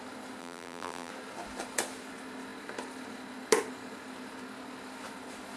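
EveryCook automated cooking machine heating its closed pot of water just below the boil: a steady low hum with a few sharp ticks about once a second, the loudest nearly three and a half seconds in.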